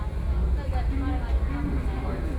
Yuyuan Garden Station, Shanghai - In the subway station
Out from the station platform to the station on the ground floor outdoor, Binaural recording, Zoom H6+ Soundman OKM II